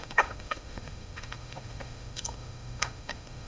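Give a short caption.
Mouth noises of someone sucking a sour hard candy: scattered wet clicks and smacks.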